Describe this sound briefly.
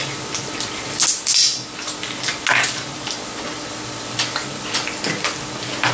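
Close-up eating sounds: a fork clicking and scraping on snow crab shell and plate, with wet chewing and smacking, in irregular sharp clicks and short bursts.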